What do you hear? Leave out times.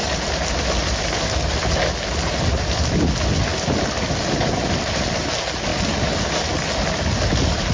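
Steady rushing hiss of water spraying from the boat's sides onto the sea, over a strong low rumble.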